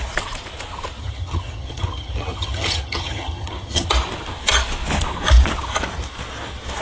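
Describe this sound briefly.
Hands working dry, stony soil.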